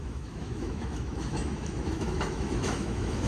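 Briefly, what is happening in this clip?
R32 subway train running through an elevated station, its wheels rumbling and clacking over the rail joints.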